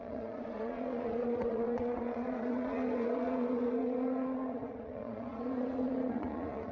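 Several Moto2 race motorcycles with Triumph 765 cc three-cylinder engines running at high revs through a corner, their engine notes overlapping and sliding up and down as they pass.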